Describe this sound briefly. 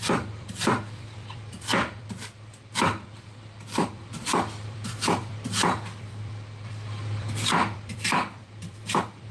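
Chinese cleaver chopping lotus root on a wooden cutting board.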